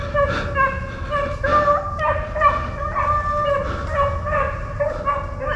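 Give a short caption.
A pack of beagles baying on a rabbit's trail, in a chorus of repeated calls.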